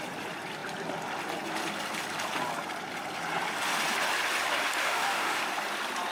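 Water rushing and splashing along the hull of a sailing yacht under way, swelling about three and a half seconds in.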